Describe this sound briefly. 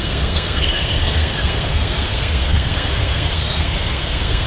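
Outdoor ambience.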